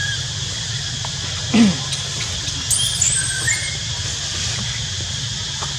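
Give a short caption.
Outdoor ambience: a steady high hiss and low hum, broken by a few short high squeaks and chirps.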